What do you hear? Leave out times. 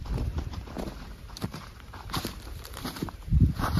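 Footsteps crunching over snow and gravel, with wind rumbling on the microphone.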